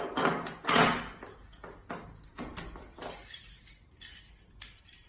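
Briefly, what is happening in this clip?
Metal hose couplings being handled and fitted together on a table: clinks and clacks of aluminium and brass fittings knocking against each other and being set down.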